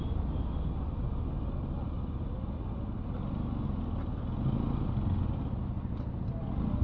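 Bajaj Pulsar NS200's single-cylinder engine running steadily as the motorcycle is ridden, a low rumble mixed with road noise.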